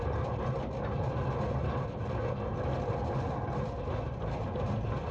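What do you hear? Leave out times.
Tractor engine running while towing a roller seeder across a paddock, with the clatter of the implement over the ground.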